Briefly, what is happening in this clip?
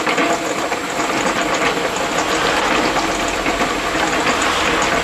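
Gas-fired model hot-air (Stirling cycle) fan motor running, its crank and linkages clattering with rapid ticks over a steady hiss.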